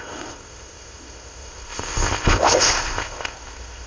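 A driver swung off the tee: a short swish and a sharp crack as the clubface strikes the golf ball about two and a half seconds in, a well-struck drive.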